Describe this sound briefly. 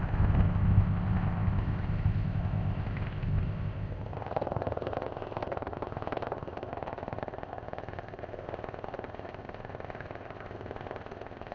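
AH-64 Apache attack helicopter's rotors and turbine engines running loudly.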